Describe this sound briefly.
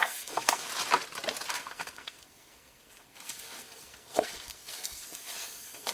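Freshly cut green bamboo poles knocking and clattering against each other as they are handled and stacked: irregular hollow knocks, bunched in clusters, with rustling in between.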